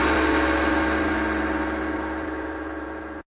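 A gong-like metallic logo sting ringing out with many sustained tones over a low rumble, fading slowly and then cut off abruptly near the end.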